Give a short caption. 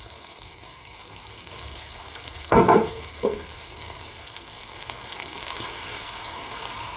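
Chilli-spice masala in oil sizzling in a metal frying pan just after apple cider vinegar goes in, with a wooden spatula knocking against the pan now and then.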